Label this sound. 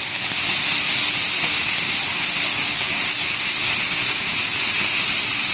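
sparkler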